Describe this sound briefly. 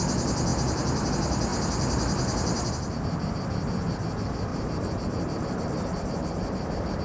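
A loud, steady chorus of cicadas, a fast pulsing buzz, over a low steady rumble.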